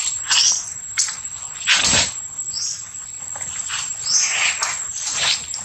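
Monkeys moving on dry leaf litter: soft rustles and a few sharp taps, with several short high chirps and a thin steady high insect whine behind.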